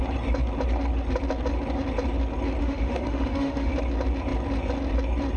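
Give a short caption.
Ride noise on a bicycle-mounted camera: wind buffeting the microphone as a heavy, steady rumble, with a constant patter of small rattles and clicks from the mount shaking over the paved cycle path.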